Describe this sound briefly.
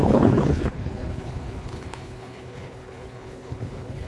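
Wexford MBF-906A box fan running, its air blast buffeting the microphone held close to the grille.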